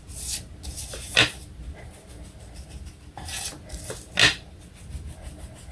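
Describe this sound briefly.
Paper edges being inked with an ink pad.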